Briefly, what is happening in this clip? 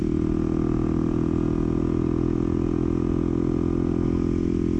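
Kawasaki KLX300SM's single-cylinder four-stroke engine running under way at a steady road speed.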